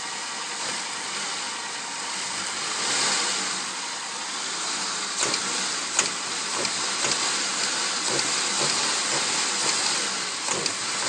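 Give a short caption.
A 1999 Saturn SC2 running under its open hood.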